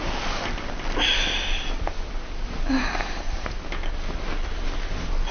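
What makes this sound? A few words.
breathing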